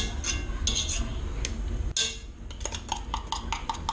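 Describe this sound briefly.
A metal utensil scraping and clinking inside a small tin can of tomato paste, knocking the paste out into a pan in a string of irregular clicks.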